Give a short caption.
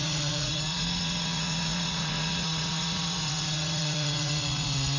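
Two-stroke gas concrete cut-off saw running at high speed, its blade grinding through a concrete foundation wall.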